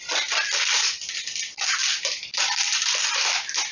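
Cardboard granola-bar box being handled and a wrapped bar pulled out of it, the packaging rustling and crinkling in a quick, uneven run.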